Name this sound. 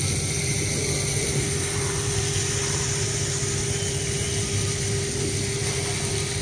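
engine rumble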